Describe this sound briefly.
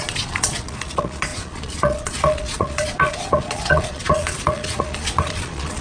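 Wooden pestle pounding salad in a clay mortar.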